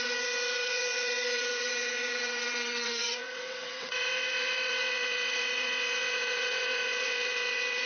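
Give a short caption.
Thickness planer running with a steady whine and hiss as its cutterhead shaves a wooden board fed through the rollers; the sound shifts abruptly several times.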